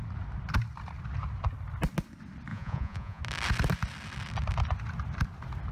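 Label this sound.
fireworks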